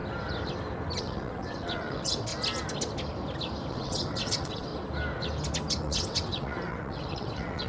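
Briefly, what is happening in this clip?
Eurasian tree sparrows chirping: a constant stream of short, high chirps with softer, lower warbling notes now and then.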